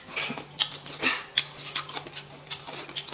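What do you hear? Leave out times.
Close-up eating sounds: wet chewing, sucking and slurping of noodles and chicken feet in quick irregular bursts, with chopsticks clicking against a plate.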